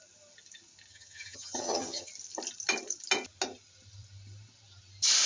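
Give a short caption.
Sliced onions, dried red chillies, whole cumin and a bay leaf sizzling in hot oil in an aluminium pot, a steady hiss. A few short knocks of a spoon against the pot come after it.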